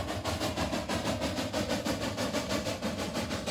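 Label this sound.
steam train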